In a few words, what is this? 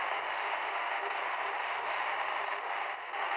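radio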